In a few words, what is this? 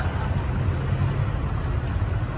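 tractor engine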